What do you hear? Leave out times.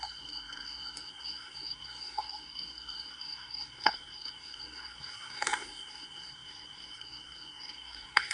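Crickets chirping steadily, a high continuous trill together with a rapid pulsing chirp. Over it come a few sharp clinks of a metal ladle against glass jars and the jam pot.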